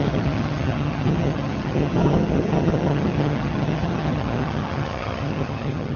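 Wind buffeting the microphone over the noise of cars driving on a road, with a louder gust about one and a half seconds in. The sound fades down near the end.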